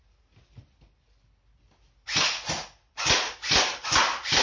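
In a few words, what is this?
airsoft rifle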